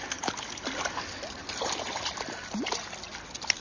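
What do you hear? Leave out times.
River water splashing and gurgling as a hooked trout thrashes at the surface close in, over the steady wash of the current. Scattered small ticks run through it.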